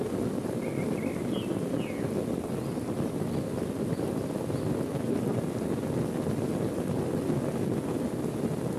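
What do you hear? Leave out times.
Heavy rain falling steadily, an even wash of sound with most of its weight low in pitch.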